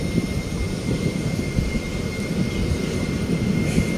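Steady low outdoor rumble, like a distant aircraft, with a faint steady high whine running through it.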